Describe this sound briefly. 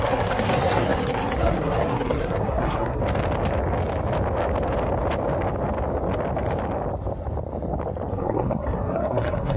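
Loud, continuous wind buffeting the microphone of a moving camera in strong storm wind.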